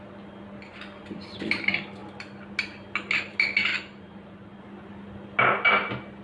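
A spoon scraping and clinking against a bowl as tomato paste is emptied into a pressure cooker. A run of small clinks and scrapes is followed by two louder knocks close together near the end.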